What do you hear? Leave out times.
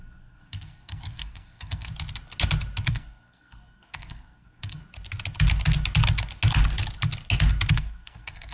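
Typing on a computer keyboard in bursts of rapid keystrokes separated by short pauses, with a faint steady high tone underneath.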